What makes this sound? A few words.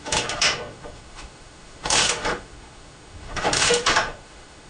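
ratchet wrench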